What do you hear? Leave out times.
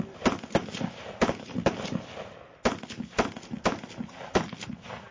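Rifle shots fired in quick, irregular succession, about ten in all, each with a short ringing tail.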